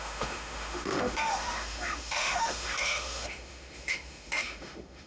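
A metal spatula scraping and clanking in an iron wok as leafy greens are stir-fried with a light sizzle. Several sharp knocks, the loudest about half a second in.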